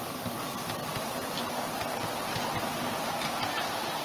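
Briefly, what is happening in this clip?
Miniature live-steam locomotive hauling a ride-on passenger train: steady hiss of steam with the train's running noise.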